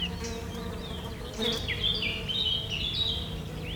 Soundscapes > Nature
250418 10h44 flying bugs West of Gergueil
Subject : At the edge between forest and field, there was a bush with a fair bit of bug activity. Date YMD : 2025 04 18 12H Location : Gergueil France. Hardware : Tascam FR-AV2, Rode NT5 ORTF Weather : Half clear half cloudy. Processing : Trimmed and Normalized in Audacity. Probably some fade in/out.
countryside, rural, Tascam, FR-AV2, cote-dor, country-side, field, bugs, ORTF, france